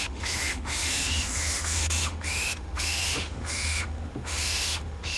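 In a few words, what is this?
owlet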